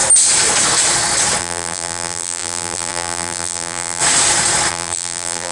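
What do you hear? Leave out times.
P510T automatic weighing and bagging machine running while it weighs cat litter.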